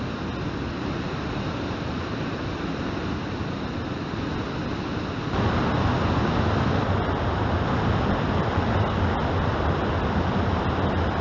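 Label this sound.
RC plane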